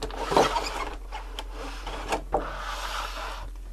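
Clear plastic clamshell packaging in its plastic sleeve being handled: crinkling and rustling with scattered light clicks, and a longer rustle in the second half.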